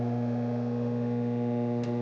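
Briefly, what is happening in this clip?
Steady electrical hum of medium-voltage substation power equipment: a low drone with several steady higher tones above it that swell and fade slightly.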